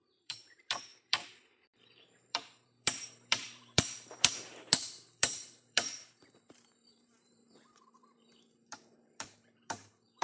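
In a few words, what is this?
chopping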